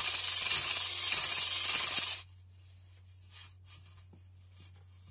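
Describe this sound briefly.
Cordless drill spinning a cylinder hone inside an engine cylinder bore, the hone's stones grinding against the bore wall.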